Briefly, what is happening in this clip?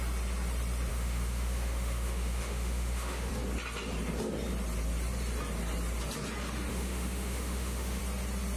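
Truck engine running steadily while powering a truck-mounted scrap-loading crane with an orange-peel grapple.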